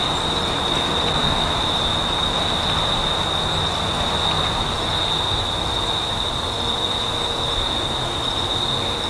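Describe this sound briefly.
Steady high-pitched insect chorus, one unbroken shrill note, over faint outdoor background noise.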